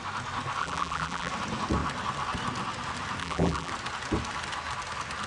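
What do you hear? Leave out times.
Model train running along the layout's track: a steady rattling hiss of wheels rolling on rails.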